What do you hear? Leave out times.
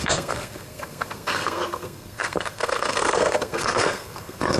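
Paperback book pages rustling and crinkling in short, irregular bursts as they are handled and folded, with snips of scissors cutting into the page edges.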